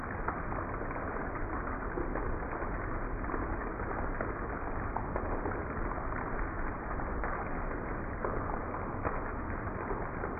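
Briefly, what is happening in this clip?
Steady heavy rain falling, an even hiss with the fine patter of drops.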